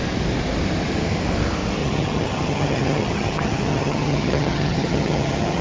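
Waterfall rushing steadily, a continuous even roar of falling water, with a faint short tick about three and a half seconds in.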